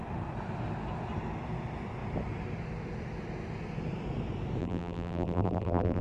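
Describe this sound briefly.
Wind blowing on the microphone over distant road traffic and a steady low hum.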